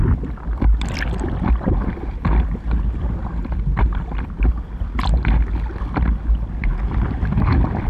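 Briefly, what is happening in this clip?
Seawater splashing and sloshing around a camera at water level on a bodyboard, with breaking waves churning.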